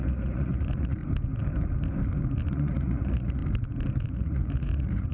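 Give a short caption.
Steady rush of wind buffeting the microphone of a camera riding on a road bike at race speed, mixed with tyre and road rumble. Frequent small ticks and knocks run through it.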